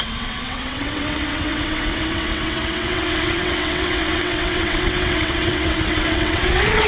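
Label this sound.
tricopter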